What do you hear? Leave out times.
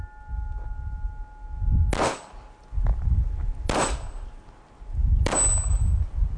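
9mm SIG Sauer P226 Legion SAO pistol firing about twenty shots at AR-500 steel targets, many hits answered by the plates ringing with a clear clang. A quick string of three opens.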